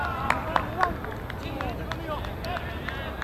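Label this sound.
crowd shouting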